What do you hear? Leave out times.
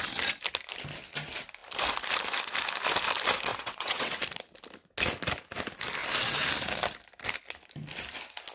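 Small zip-lock plastic bags of plastic beads crinkling as they are handled and opened.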